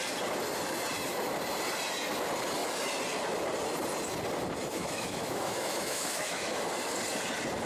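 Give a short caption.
BNSF freight train of empty intermodal cars passing at speed: a steady, loud rumble and rattle of steel wheels on rail.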